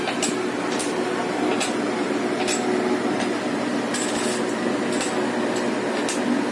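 A series of short, sharp clicks or taps at irregular spacing, roughly one a second, over a steady background hum. A brief hiss comes about four seconds in.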